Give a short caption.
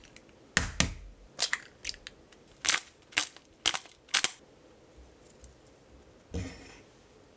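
Chef's knife chopping on a wooden cutting board.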